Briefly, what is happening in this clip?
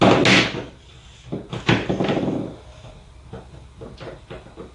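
Handling noise from small plastic Snap Circuits parts on a tabletop as screws are being worked out.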